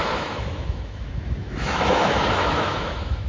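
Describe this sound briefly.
Small sea waves breaking on a sand-and-pebble shore.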